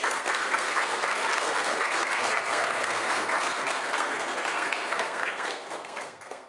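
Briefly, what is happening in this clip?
A roomful of people applauding.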